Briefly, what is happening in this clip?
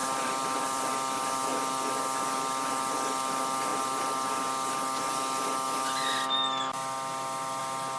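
Steady electric buzz of a small motor running, made of several even tones held at one pitch.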